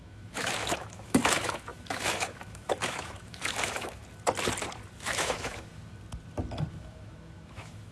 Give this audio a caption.
Sound effects > Natural elements and explosions
Walking in water
Splish sploosh water sound :D